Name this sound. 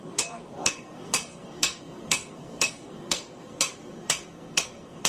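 blacksmith hammering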